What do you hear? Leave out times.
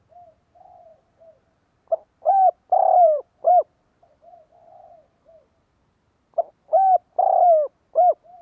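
Spotted dove cooing.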